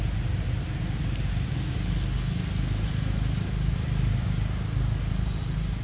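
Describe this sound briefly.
Steady low outdoor rumble.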